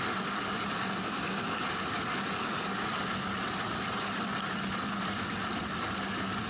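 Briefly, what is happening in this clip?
Vehicle driving on a wet road: steady engine and road noise with wind rushing over the microphone.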